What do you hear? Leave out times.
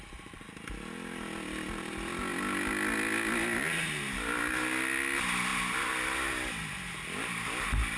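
Dirt bike engine revving on a motocross track, its pitch climbing and dropping with throttle and gear changes, louder in two long pulls. A few sharp knocks cut through it.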